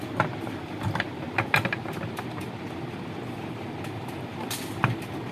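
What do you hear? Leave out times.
Irregular plastic clicks and knocks as the top cover of a note counting machine is handled and fitted back on.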